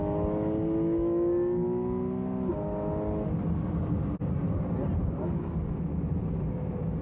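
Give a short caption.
A racing car engine accelerating hard through the gears, its pitch climbing and dropping back at each shift.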